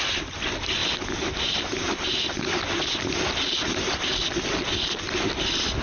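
Fly line being stripped in by hand through the rod rings, a repeated scraping hiss about one and a half pulls a second, as a hooked trout is drawn in.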